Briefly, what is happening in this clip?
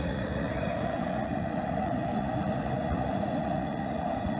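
Propane turkey-fryer burner running under the scalding pot.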